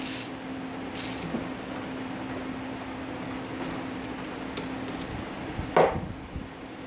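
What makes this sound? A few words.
hand tool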